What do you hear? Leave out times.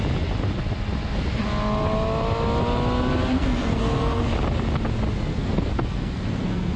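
Suzuki GSX-S750's inline-four engine running at road speed, with wind rush over the bike.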